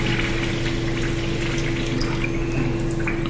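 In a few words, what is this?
urinal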